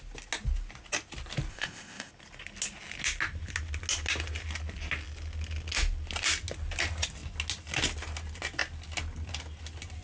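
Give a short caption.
Clear plastic doll packaging crinkling and crackling in sharp, irregular snaps as it is worked off a doll's head by hand.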